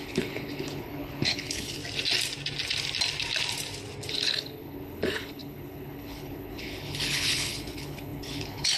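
Thin, dry flattened rice flakes (poha) rustling as they are scooped with a plastic measuring cup and handled in a stainless steel bowl, with scattered light clicks of the cup against the steel. The rustling comes in short bursts, and a sharp click about five seconds in is the loudest.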